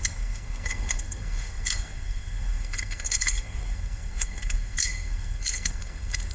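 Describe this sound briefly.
Small plastic toy being handled.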